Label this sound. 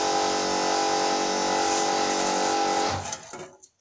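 hum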